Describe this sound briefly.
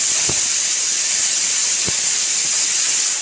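Pressure cooker whistle.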